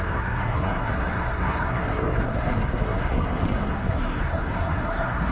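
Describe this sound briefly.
Wind rushing over the microphone of a camera on a racing bicycle at about 30 mph, a loud, steady rumble with a faint steady hum from the tyres and drivetrain underneath.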